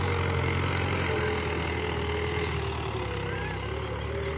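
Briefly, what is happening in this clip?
A Mahindra tractor's diesel engine running steadily under load as it pulls a spring-tine cultivator through the soil.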